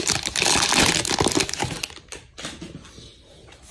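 Foil wrapper of a jumbo pack of baseball cards crinkling as it is pulled open, dense and loud for about two seconds, then dying down to faint handling noise.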